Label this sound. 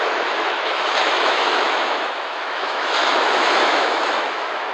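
lake waves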